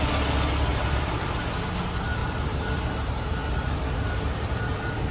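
Steady freeway traffic noise with a low engine rumble underneath, continuous and even.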